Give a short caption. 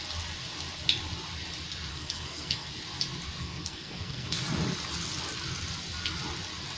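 Gram-flour-battered green chilli bhajias frying in oil in a steel kadhai on low heat.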